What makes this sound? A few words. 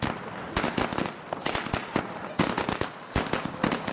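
firecrackers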